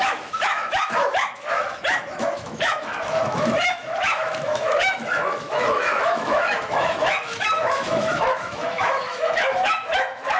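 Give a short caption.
Many shelter dogs in their pens barking at once, a continuous din of overlapping barks with no break: the dogs' greeting for visitors arriving.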